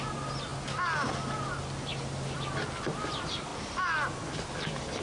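Crows cawing several times, short harsh calls with the loudest about four seconds in, over a steady low hum and a few light clicks.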